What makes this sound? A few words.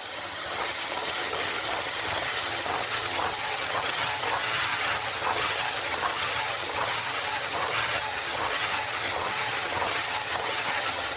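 car engine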